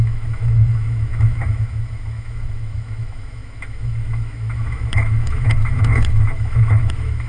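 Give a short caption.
Low, muffled rumble of an off-road 4x4 driving slowly over a rough dirt trail, with occasional knocks and rattles as it goes over bumps.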